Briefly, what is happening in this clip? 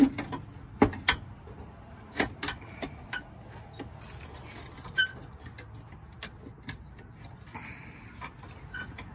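Scattered clicks and knocks of a plastic fog light housing and its mounting being handled and fitted back into place.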